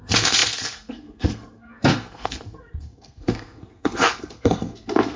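Cardboard trading-card boxes and cards being handled on a table: a few sharp thumps with rustling and sliding in between.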